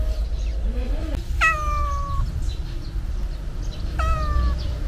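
Kitten meowing: a short meow at the start, then two longer, high meows that sag slightly in pitch, about one and a half seconds in and again about four seconds in.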